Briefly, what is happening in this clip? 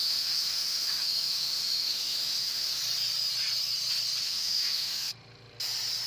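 Loud, steady air hiss from an open vacuum line or port on a running AMC 360 V8, drawing in air.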